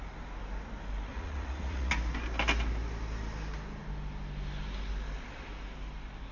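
City street ambience: a steady low rumble of road traffic, with a quick cluster of sharp clicks about two seconds in.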